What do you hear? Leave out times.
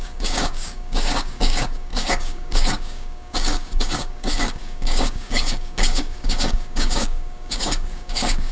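Fine-point black marker drawing over dried acrylic paint on paper, a dry scratching in many short, irregular strokes.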